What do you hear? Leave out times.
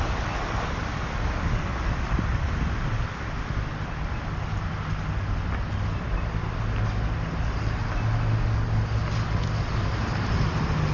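A car driving, with a steady engine and road rumble that grows gradually louder.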